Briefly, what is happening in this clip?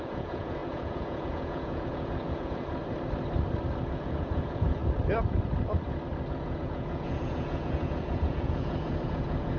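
Volvo FH 500 truck's 13-litre straight-six diesel idling steadily.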